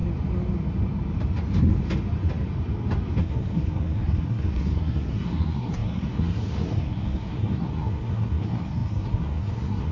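Steady low rumble of an airliner cabin, the hum of the aircraft's air and power systems heard from a window seat, with a single thump about two seconds in.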